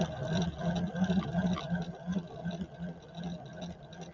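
Electric yarn ball winder running, winding a skein into a center-pull cake. Its motor hum pulses a few times a second and gradually grows fainter.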